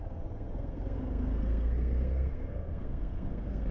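Hero XPulse 200 single-cylinder motorcycle engine running under way and accelerating from a slow roll, getting somewhat louder about a second in.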